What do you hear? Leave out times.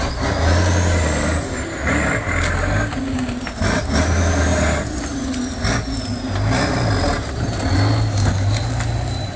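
Tatra trial truck's diesel engine revving up and easing off again and again as it forces its way through thick brush, with repeated cracks and snaps of branches breaking under it.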